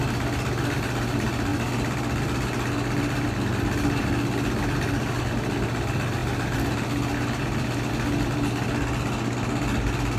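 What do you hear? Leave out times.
A steady low mechanical hum, like a motor running, unchanging throughout.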